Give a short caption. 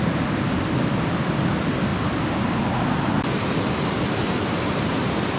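Steady rushing noise of a mountain stream mixed with the hiss of a gas canister stove burning under a pot.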